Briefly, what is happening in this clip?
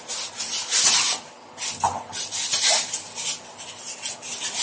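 Cardboard and paper packaging scraping and rustling as the contents are slid out by hand, in irregular strokes.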